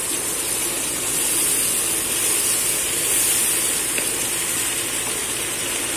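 Ground onion, tomato and yogurt masala paste sizzling in hot oil around beef koftas in a wok, a steady hiss: the masala being fried down (bhuna) for the curry.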